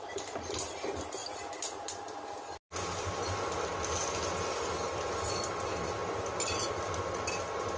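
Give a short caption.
Wire whisk beating eggs in a bowl.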